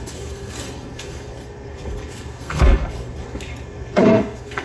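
Two short, dull knocks of wooden kitchen handling, about a second and a half apart, over a low steady room hum.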